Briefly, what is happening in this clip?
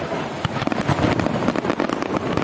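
Fireworks display.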